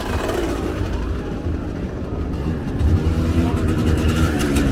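Dnepr motorcycle's flat-twin engine running, getting louder about three seconds in.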